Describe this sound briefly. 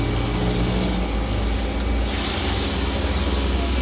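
Pork pieces deep-frying in a large wok of oil with a steady sizzle, over a steady machine-like hum with several whining tones.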